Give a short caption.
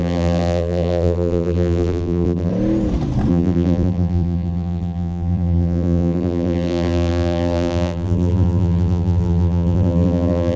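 Formula Offroad unlimited-class buggy's engine revving hard as it claws up a steep dirt hill on paddle tyres.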